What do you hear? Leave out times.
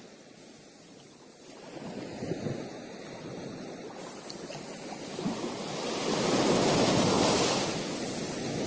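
Ocean surf breaking against the shore.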